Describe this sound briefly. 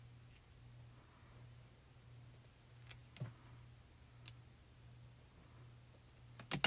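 Scattered small clicks and taps of metal tweezers and fingers handling foam tape and card while peeling the tape's backing.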